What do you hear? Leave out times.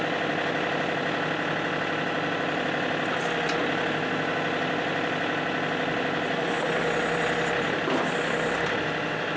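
John Deere compact tractor's engine running steadily at idle, driving the hydraulics of a John Deere 47 backhoe as its boom is raised.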